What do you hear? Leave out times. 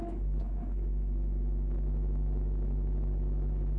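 Engine of heavy forklift-type machinery running close by as a deep, steady rumble.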